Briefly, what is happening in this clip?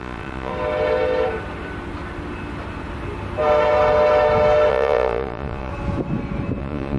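Amtrak diesel-hauled passenger train sounding its horn as it approaches.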